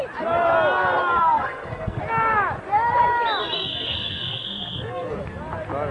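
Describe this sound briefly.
Spectators shouting and talking close by.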